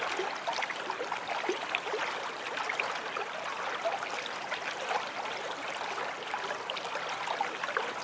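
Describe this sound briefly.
Small waterfall: water splashing and trickling in a steady, even rush.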